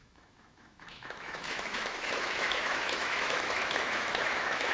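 Audience applauding. The applause starts about half a second in, builds quickly and then holds steady as many hands clapping.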